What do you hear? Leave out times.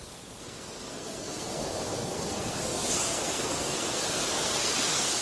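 Sea surf.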